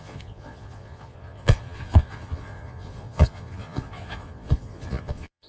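A volleyball being struck back and forth in a rally: a string of sharp slaps, the loudest about two seconds in, with softer knocks between them. The sound cuts out abruptly shortly before the end.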